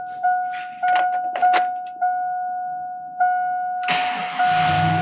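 A 2002 Chevy Silverado starting: a warning chime dings repeatedly with a few clicks, then about four seconds in the engine cranks briefly, catches and settles into a steady idle. The engine bay has just been pressure-washed.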